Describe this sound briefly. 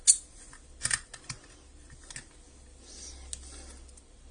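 Small screwdriver tightening the screws on a plastic PMR walkie-talkie casing.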